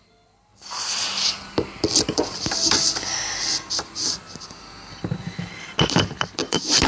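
Handling noise from small plastic toys and the camera on a tabletop: soft rustling with scattered taps and clicks starting about a second in, and a quick run of louder clicks near the end.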